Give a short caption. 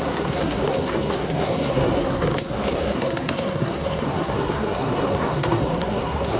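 Battered fish pieces deep-frying in a pan of hot oil: a steady sizzle and crackle of bubbling oil.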